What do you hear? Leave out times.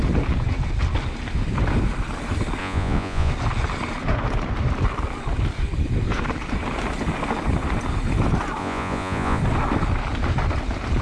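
Wind rushing and buffeting over the microphone of a camera on a mountain bike riding fast down a dirt trail, mixed with the uneven rumble of the bike over rough ground.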